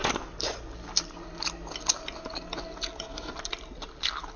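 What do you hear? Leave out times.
Chewing and biting of garlic-topped oysters eaten from the half shell, with many sharp clicks of chopsticks against the shells.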